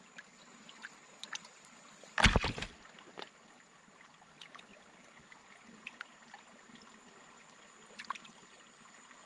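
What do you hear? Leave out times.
Trickling water with scattered light clicks and small splashes, over a faint steady high whine.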